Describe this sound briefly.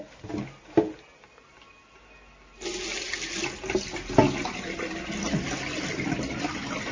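Kitchen tap running into a bowl of split peas in a stainless steel sink, in several spells.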